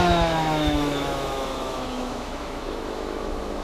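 Small propeller plane flying past overhead: its engine note drops in pitch as it goes by and then fades steadily as it flies away.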